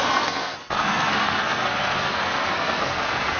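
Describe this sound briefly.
Steady hiss of hail and rain falling on a wet road, with vehicle engines running under it. The sound changes abruptly several times.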